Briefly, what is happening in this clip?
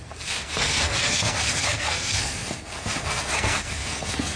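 A bare palm wiping marker writing off a whiteboard.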